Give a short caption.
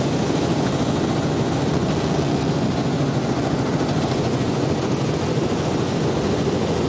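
Cabin noise of a Robinson R44 Clipper II helicopter in cruise flight, heard from inside the cabin: the piston engine and rotors make a loud, even rush with a steady low hum under it.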